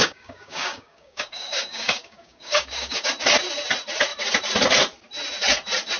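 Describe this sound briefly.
Cordless impact driver driving screws into the wooden frame of a folding drying rack in about six bursts, each a high motor whine over a fast rattling hammer, stopping and starting between screws.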